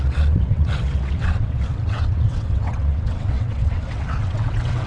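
Steady low drone of a distant boat engine on the water, with light splashing from a dog swimming a stick in to the shore.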